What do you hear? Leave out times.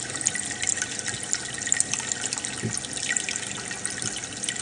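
Aquarium water trickling and bubbling steadily, with many small splashing crackles and a faint steady hum beneath.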